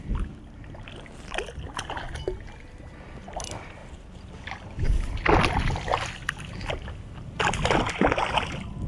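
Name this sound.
fish splashing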